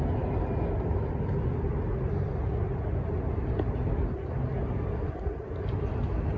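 Steady low rumble of distant city traffic, with a faint constant hum and no distinct single event.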